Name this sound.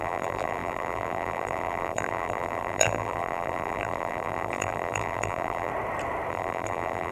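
fork on dish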